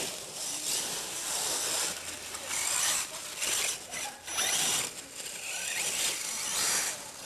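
Radio-controlled monster truck driving over dirt bumps, its motor and gears whining in repeated surges as the throttle is worked, about half a dozen times.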